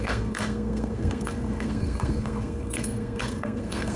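A small dog moving about, its collar and feet giving scattered light clicks and jingles at irregular moments, over a faint steady low hum.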